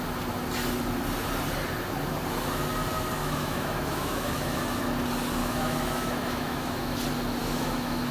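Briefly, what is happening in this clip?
A steady mechanical drone with a constant low hum.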